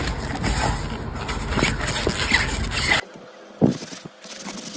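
Suede leather of a jacket being flexed and rubbed between fingers at its overlapping seams: a dry rustling scrape with small ticks, the stiff creaky leather that was still left after washing. About three seconds in it cuts off, and a single soft knock follows.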